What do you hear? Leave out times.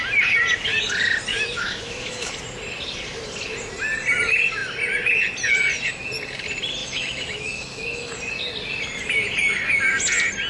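A chorus of many songbirds chirping and singing together, with quick trills among the calls.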